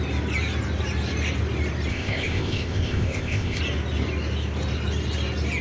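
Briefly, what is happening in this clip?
Many small birds chirping.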